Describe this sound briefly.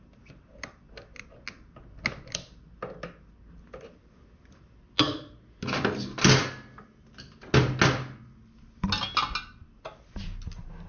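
Hand tools and parts clicking, knocking and scraping as a stuck part on a small quad is poked and pried loose.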